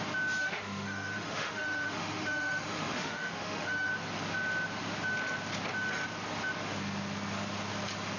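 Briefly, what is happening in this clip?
Heavy diesel plant running steadily: a hydraulic excavator working a rock grab, its engine note shifting with the hydraulic load.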